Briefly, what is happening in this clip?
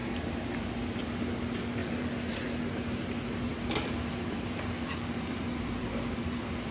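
Steady machine hum with a constant low tone, with a few light clinks of a metal spoon and chopsticks against stainless steel bowls.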